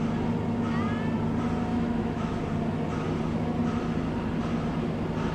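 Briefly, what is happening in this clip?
Hydraulic boat trailer's engine and hydraulics running steadily while hauling a sailing catamaran up the ramp out of the water: a continuous machine drone with a steady whine.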